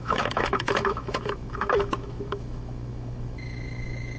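A quick run of clicks and knocks, then about three and a half seconds in a non-contact voltage tester starts tweeting with a steady high-pitched tone. The tone is its alarm, signalling that it senses live voltage.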